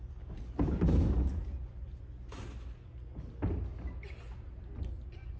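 Aikido breakfalls: bodies hitting the mat with dull thuds, the loudest, a quick double impact, about a second in and a lighter one near four seconds, each ringing on briefly in the hall.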